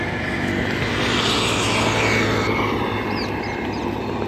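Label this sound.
road traffic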